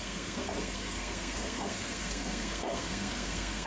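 Gatta and masala frying in a metal kadhai with a steady sizzle, broken four times by short scrapes or knocks of the spatula against the pan.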